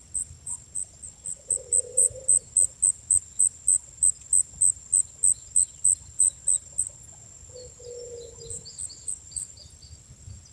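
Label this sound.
insect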